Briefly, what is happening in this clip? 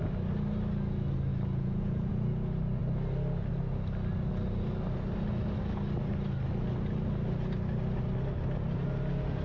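Side-by-side UTV engine running at a steady cruising pace, recorded from the vehicle's own onboard camera, with some wind on the microphone.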